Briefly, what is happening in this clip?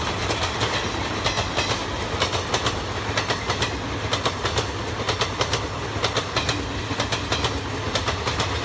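Passenger coaches of a diesel-hauled express passing at speed, wheels clattering steadily over the rail joints; the noise fades away.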